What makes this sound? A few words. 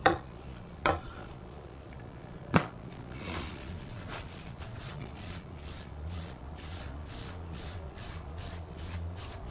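rag wiping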